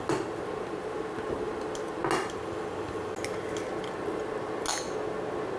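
A spoon and a glass bowl clink and knock against a non-stick pan and each other, about four short sharp knocks spaced a couple of seconds apart, over a faint steady hum.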